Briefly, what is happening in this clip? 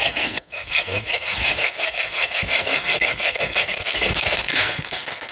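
Hand saw cutting through a dead tree trunk in steady back-and-forth strokes.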